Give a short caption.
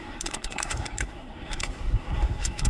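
Mountain bike ridden slowly over a dirt trail: irregular clicks and rattles from the bike and tyres on the ground.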